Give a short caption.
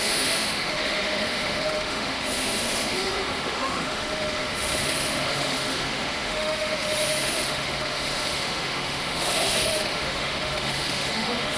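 Trujet G20 sublimation textile printer running.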